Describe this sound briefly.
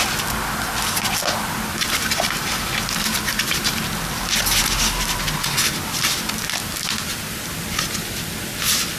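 Hands handling a slim bifold wallet with a carbon-fibre-textured finish, opening, flexing and folding it shut. The material gives many small irregular clicks, scrapes and rustles.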